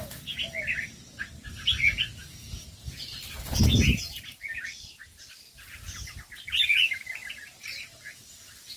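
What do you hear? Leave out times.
Small birds chirping over and over in short, high calls, with a few lower calls among them.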